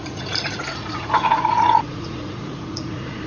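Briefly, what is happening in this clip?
Metal clinks and taps of a spoon against an aluminium stovetop moka pot while it is filled with ground coffee and handled, in several short clusters.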